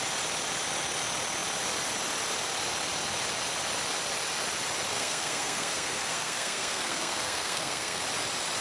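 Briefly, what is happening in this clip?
Makita angle grinder fitted with a grinding-cutter blade, running at full speed while cutting into a stone slab: a steady high whine over the dense hiss of the blade on stone.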